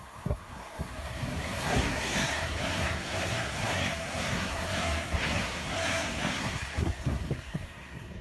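Express passenger train passing through the station at speed: a rising rush that peaks for several seconds with a steady whine and a quick regular beat of wheels on the rails, then fades as it goes away, with wind buffeting the microphone.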